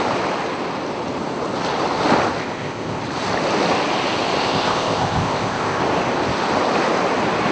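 Ocean waves washing in a steady surf hiss, swelling briefly a little over two seconds in.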